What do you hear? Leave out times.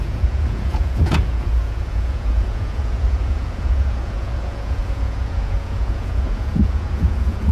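Handling sounds from a Hyundai Tucson's doors and tailgate: a few sharp knocks and clunks.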